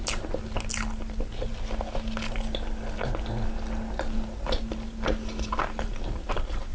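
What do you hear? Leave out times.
A person chewing and biting mini pizza close to a clip-on microphone, with many short sharp mouth clicks at an irregular pace.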